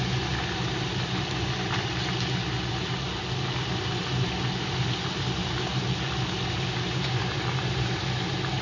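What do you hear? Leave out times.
Tilapia pieces shallow-frying in hot oil in a stainless frying pan: a steady sizzle with a few small pops, over a low steady hum.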